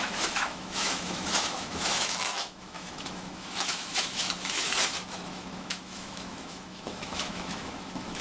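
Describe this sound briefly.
Plastic packing sleeves rustling and crinkling as foam model airplane parts are pulled out of them and handled, in irregular bursts.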